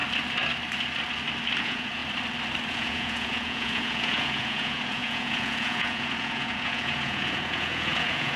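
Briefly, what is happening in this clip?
Tractor engine running steadily while a boom-mounted ELHO Tornado 560 chopper spins, cutting brush and undergrowth; a continuous, even mechanical drone.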